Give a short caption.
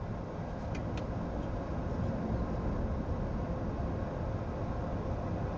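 Steady rush of airflow and engine noise inside a Boeing 737-800 flight deck on approach.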